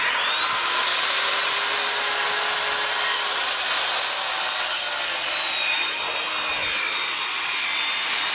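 Corded circular saw starting up and cutting through a wooden post, running steadily with a high whine that sinks slowly as the blade works through the wood. It cuts off near the end.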